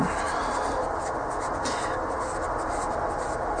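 A brief voiced hum at the very start, then a steady, faint room hiss with no distinct events.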